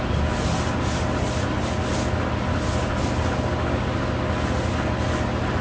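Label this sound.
painting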